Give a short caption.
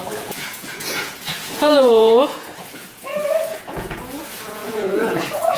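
Small dogs whining and yipping on and off.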